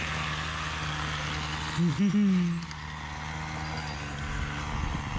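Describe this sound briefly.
Gas string trimmer running steadily.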